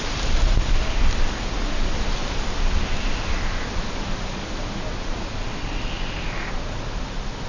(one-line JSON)
{"title": "Ponte Spin' a Cavallu, Sartène, France - Ponte Spin", "date": "2022-07-26 16:00:00", "description": "wind in trees, dog, people, frog, road noise\nCaptation : ZOOM H6", "latitude": "41.66", "longitude": "8.98", "altitude": "25", "timezone": "Europe/Paris"}